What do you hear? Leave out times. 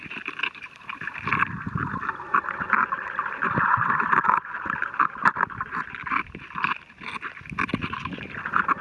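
Underwater noise picked up by a camera held below the surface on a coral reef: a rushing water noise that swells and fades, with a dense scatter of small crackling clicks and occasional low surges.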